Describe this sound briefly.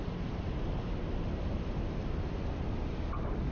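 Rotax 914 Turbo four-cylinder engine and propeller of a Zenith 701 STOL light aircraft running at low power, mixed with rushing air, through the approach and landing roll.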